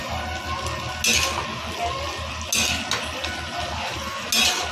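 Potato, cauliflower and soybean curry with its masala sizzling in a frying pan on high heat, while a spatula scrapes and tosses it three times, about every one and a half seconds.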